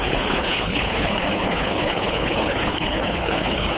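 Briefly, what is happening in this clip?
Fire engine running steadily, with a continuous hiss of water spraying from its hose.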